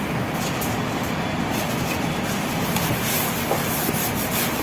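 Paper towel rubbing across a nonstick baking tray, spreading olive oil over the base: a steady rubbing hiss.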